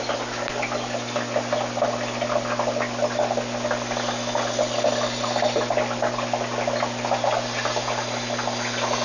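Electrolux 13 kg washing machine running: water sounds with many small irregular crackles over a steady low hum, and one sharp click about half a second in.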